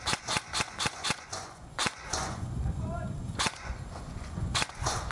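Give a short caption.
Airsoft guns firing.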